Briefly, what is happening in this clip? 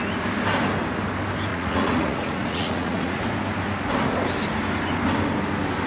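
Narrow-gauge freight train rolling by, a steady rumble with a low hum and occasional sharp knocks from the wagons. Birds chirp faintly over it.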